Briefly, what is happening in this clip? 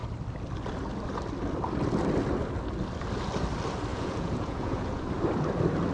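Small sea waves breaking and washing against shoreline rocks.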